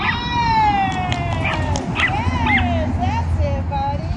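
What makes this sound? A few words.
dog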